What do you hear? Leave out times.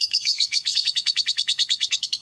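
Fischer's lovebird singing its long chattering trill ("ngekek panjang").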